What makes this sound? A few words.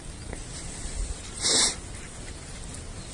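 sneeze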